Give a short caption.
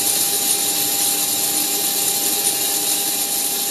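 Steady motor-like whir with a constant mid-pitched hum from the running avionics bench setup, the navigation computer and the indicator's servo-driven counters.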